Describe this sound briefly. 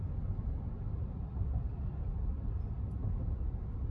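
Steady low rumble of road noise inside a moving car's cabin: tyres and engine running at highway speed.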